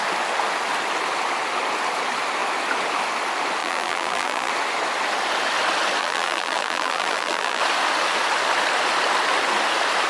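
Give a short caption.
Partly frozen mountain brook running steadily, water rushing and splashing between shelves of ice.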